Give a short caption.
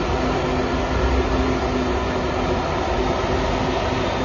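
Large coach bus's engine running steadily at low speed as the bus reverses slowly.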